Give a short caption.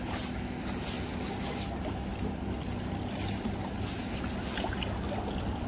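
Engine of an approaching boat running, a steady low drone with a faint hum.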